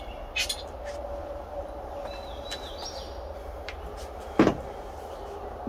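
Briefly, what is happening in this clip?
Wooden knocks and clunks as a drill and a timber frame are handled on a plank deck.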